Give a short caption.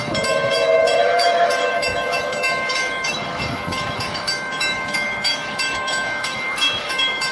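Level crossing bells ringing in a fast, even rhythm.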